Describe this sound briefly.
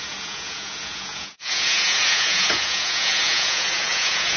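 Food sizzling in hot oil in a steel kadai, a steady hiss.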